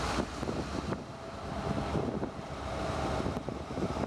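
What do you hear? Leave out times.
Diesel freight locomotives running as they roll slowly past close by, engines giving a steady hum.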